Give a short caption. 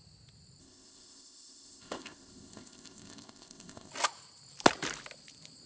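Steady high-pitched drone of insects in the grass.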